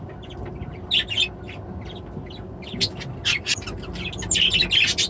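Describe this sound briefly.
Small parrots, Bourke's parakeets among them, chattering and squawking.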